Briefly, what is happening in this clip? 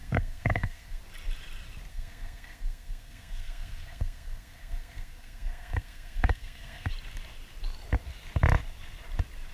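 Low wind rumble on the microphone, with scattered sharp knocks and clicks from handling a baitcasting rod and reel in a small aluminium fishing boat.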